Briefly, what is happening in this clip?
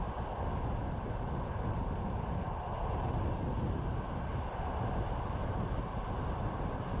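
Passenger train running at speed, heard from an open carriage window: a steady rumble of wheels and train noise with wind buffeting the microphone.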